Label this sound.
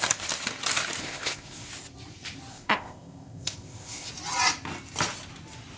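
aluminium foil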